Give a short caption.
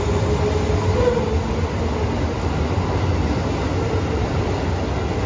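JR 211 series 3000 electric multiple unit pulling out and accelerating past, its wheels rumbling on the rails.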